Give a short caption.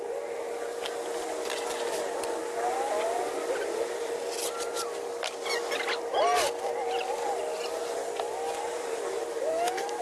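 Three short bursts of a DeWalt 20V cordless circular saw cutting plywood.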